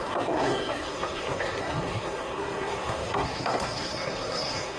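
Folded tissue wiping the inside of an acrylic terrarium panel: light rubbing with a few sharp taps, one about half a second in and two close together near the middle, over a faint steady trickle of water.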